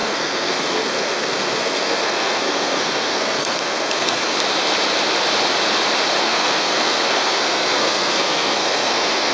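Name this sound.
waterfall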